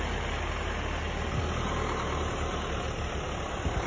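Tractor engine running steadily at a low rumble, taking on a pulsing beat about two and a half seconds in.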